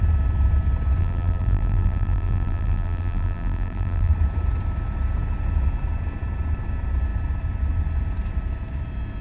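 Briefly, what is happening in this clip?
Helicopter engine and rotor heard inside the cabin: a steady drone with a low rotor beat and a few constant high whining tones.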